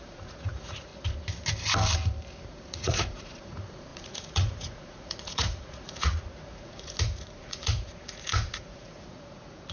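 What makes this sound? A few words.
pouring water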